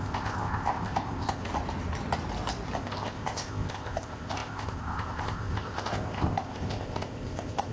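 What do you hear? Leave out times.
Hooves of mounted King's Guard horses clip-clopping, many irregular hoof strikes close together, over a low background rumble.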